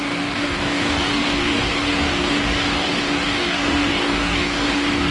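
Laars Mightytherm gas pool heater running with its burner lit: a steady rushing noise with a low, even hum underneath.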